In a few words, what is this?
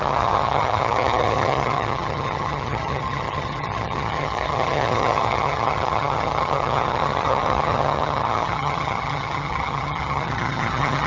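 truck engine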